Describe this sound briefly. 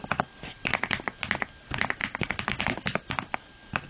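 Fast touch-typing on a GEEKZB STORY65 R3 gasket-mount mechanical keyboard with NEO White linear switches and Cherry-profile dye-subbed keycaps.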